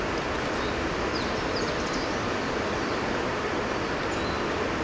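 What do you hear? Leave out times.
Outdoor reservoir-side ambience.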